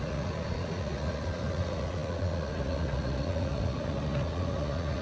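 Steady mechanical hum with a constant whine, over an even hiss.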